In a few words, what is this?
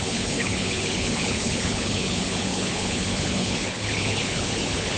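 noise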